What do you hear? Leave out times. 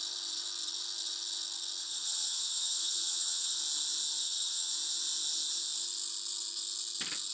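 Angle grinder clamped in a bench vise, running steadily while rusty metal gun parts are held against its spinning wheel.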